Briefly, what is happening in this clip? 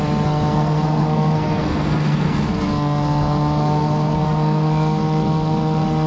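Yamaha XSR900's inline-three engine through an Arrow aftermarket exhaust, heard close to the silencer while riding: a steady exhaust drone whose pitch climbs slowly.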